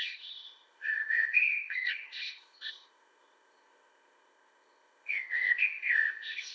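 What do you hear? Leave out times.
Common blackbird (Turdus merula) singing: three fluty, warbled phrases, each starting on lower whistled notes and ending in higher, thinner notes.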